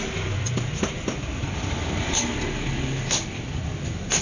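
Hammer blows striking a tong-held chisel set on red-hot leaf-spring steel. There are four sharp metallic strikes, roughly a second apart, each with a brief ring.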